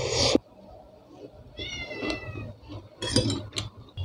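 Instant noodles slurped from a fork, then a short high mewing cry that falls slightly in pitch about two seconds in, then a few sharp clicks of a metal fork on a plate.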